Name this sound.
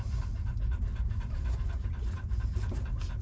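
puppy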